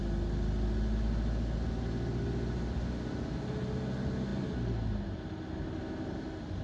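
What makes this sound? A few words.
bus engine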